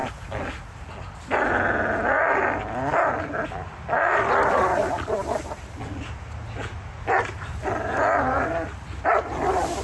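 Two Belgian Malinois growling in long bursts, with a few short sharp barks between them, while tugging and wrestling over a hanging rope toy.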